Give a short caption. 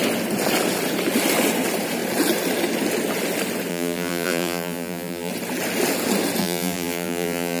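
Sea water washing and splashing against shoreline rocks, a steady rushing that rises and falls a little.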